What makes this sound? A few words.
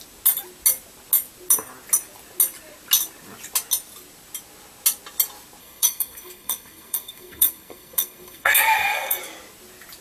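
chopsticks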